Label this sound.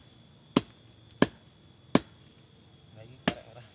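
digging tool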